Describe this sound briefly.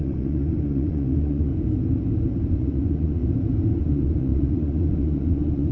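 Steady rumble of jet airliner cabin noise in flight, from engine and airflow, heaviest in the low range.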